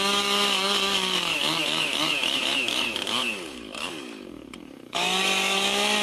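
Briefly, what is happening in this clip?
A gasoline chainsaw cutting into a log.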